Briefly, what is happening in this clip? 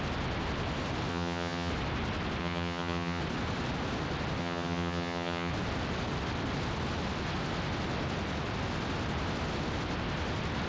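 Loud, steady rush of wind on the microphone over the drone of an AutoGyro MTOfree gyroplane's engine and propeller in cruising flight.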